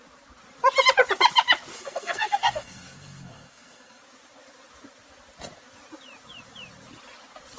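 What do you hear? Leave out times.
Spotted hyenas and white-backed vultures squabbling over a giraffe carcass.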